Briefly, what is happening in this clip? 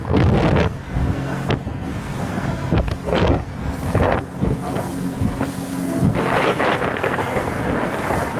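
Outboard motor running steadily at planing speed, heard from aboard the boat, with wind buffeting the microphone in irregular gusts.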